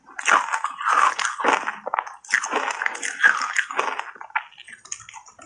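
Close-miked biting and chewing of shaved ice coated in matcha powder: irregular wet crunches of the ice being crushed between the teeth, thinning out near the end.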